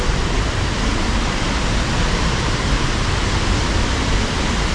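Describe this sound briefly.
Steady roar of a large waterfall and the fast river below it, an even rushing noise that holds at one level throughout.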